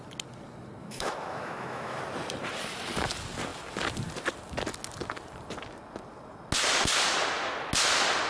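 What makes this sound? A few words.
firecracker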